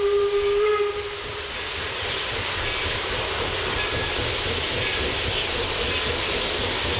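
Steam whistle of the 4-4-0 'American' steam locomotive York #17, one held note that cuts off about a second in. Then the locomotive's steady working noise, a rush with a low rumble, growing a little louder as it comes on toward the camera.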